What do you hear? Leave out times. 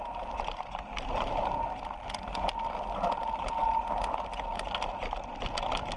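Propain Tyee downhill mountain bike riding fast down a dirt trail: a steady rush of wind over the microphone and tyre rumble, with many short rattles and clicks from the bike over rough ground.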